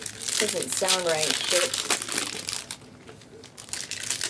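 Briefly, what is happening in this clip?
Foil Panini Select trading-card pack wrappers crinkling and tearing as packs are opened by hand, in a dense run of sharp crackles with a few brief pauses.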